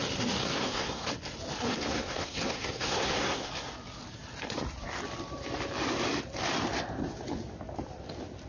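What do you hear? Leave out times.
Rustling, crinkling noise of something dry being handled or torn, with scattered sharp clicks.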